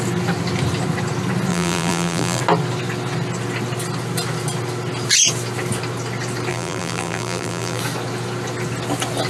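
Steady low room hum, broken by a single click about two and a half seconds in and a short, sharp scratchy sound about halfway through, from a Syrian hamster pawing and scrabbling at the clear wall of its cage.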